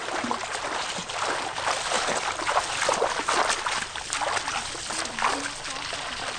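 Several people's feet splashing and sloshing through shallow floodwater as they walk, an uneven run of wet steps.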